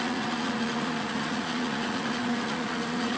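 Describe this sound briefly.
Diesel engines of a self-propelled forage harvester and tractor chopping maize and hauling the silage trailer, running as a steady drone over a noisy rush of machinery.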